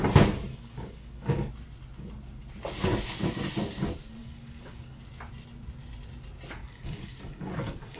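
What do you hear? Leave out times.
Glass plate wrapped in a cloth tea towel being handled and set down on a stainless-steel sink drainer.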